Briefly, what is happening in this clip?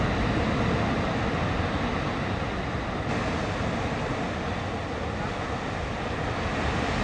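Sea surf breaking and washing up a sandy beach.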